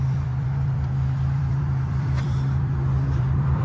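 Ford 6.8-litre gas V10 of a Class C motorhome idling, a steady low drone.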